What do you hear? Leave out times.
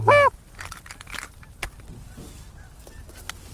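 Canada goose honking.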